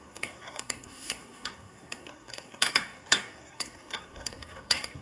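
Metal spoon mashing mango pulp in a glass bowl, clinking against the glass in a string of irregular clicks, the sharpest around two and a half seconds in and one near the end.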